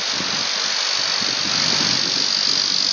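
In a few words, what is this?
waterfall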